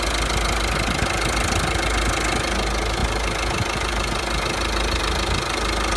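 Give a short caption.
Citroën C-Elysée engine idling steadily under the open bonnet, heard close up in the engine bay.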